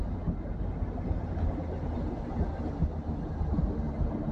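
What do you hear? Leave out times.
GWR High Speed Train's Mark 3 coaches rolling slowly past along the platform: a steady low rumble of wheels on rail, with a few sharp knocks.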